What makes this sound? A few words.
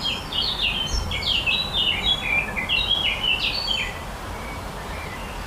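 songbird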